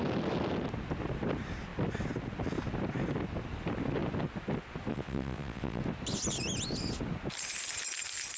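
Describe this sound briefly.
Wind buffeting the camera microphone.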